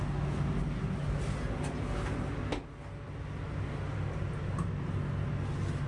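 Steady low mechanical hum of a passenger train car's onboard machinery, heard inside the toilet compartment, with a sharp click a little over two seconds in after which the hum drops briefly.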